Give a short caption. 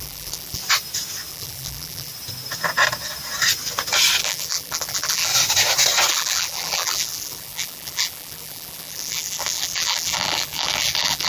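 Fingers rubbing and pressing stickers down onto foam board: scratchy rubs and small clicks.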